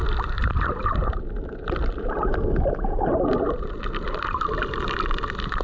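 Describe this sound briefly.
Shallow-water surge heard by a submerged camera.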